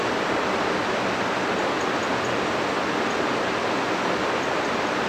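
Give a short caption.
Steady hiss of background noise with no speech: the lecture recording's noise floor.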